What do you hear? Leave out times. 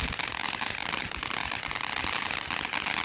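Ground fountain firework spraying sparks with rapid, dense crackling.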